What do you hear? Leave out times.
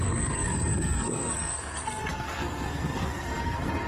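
Automated side-loader recycling truck approaching and pulling up.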